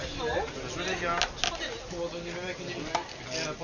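Indistinct voices of several people talking at a distance, with a few sharp clicks scattered through, about one and a half seconds in and again near the end.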